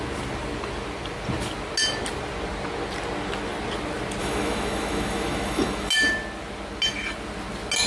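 Metal spoon clinking against a white ceramic plate of fried rice while scooping. There are about five short ringing clinks, one a third of the way in and a cluster in the last third, the loudest about two-thirds of the way through.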